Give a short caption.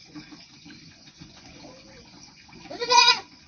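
Goat kids bleating.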